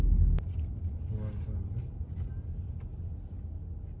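Car cabin rumble from the engine and tyres, heard inside the car. It drops sharply with a click about half a second in, then goes on quieter and steady as the car rolls up to a stop.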